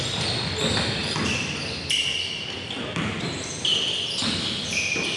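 Basketball being dribbled on a hardwood gym floor, with a few short high squeaks of sneakers on the court.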